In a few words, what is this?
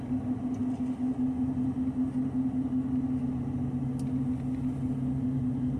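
car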